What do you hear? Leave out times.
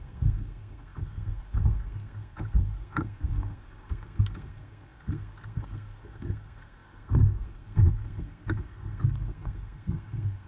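Small waves slapping and knocking against a bass boat's hull as it rocks at rest, giving irregular low thumps over a faint steady hum.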